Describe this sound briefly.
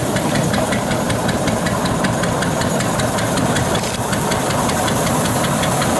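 Small narrow-gauge motor locomotive's engine running with a rapid, even beat, growing louder as it approaches and passes close by hauling wagons.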